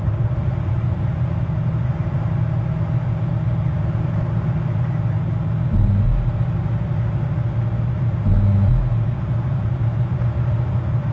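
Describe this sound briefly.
A steady low hum made of several held tones.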